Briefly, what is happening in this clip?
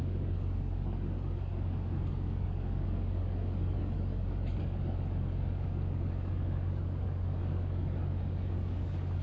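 Semi-truck's diesel engine idling with a steady low hum.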